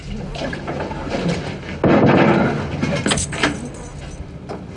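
A toilet cubicle door bangs shut about two seconds in, followed by sharp metallic clicks and rattles as a bolt is worked on the door.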